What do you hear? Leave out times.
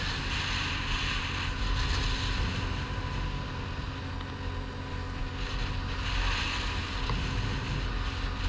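ATV engine running steadily at cruising speed on a paved road, with wind rushing over the microphone.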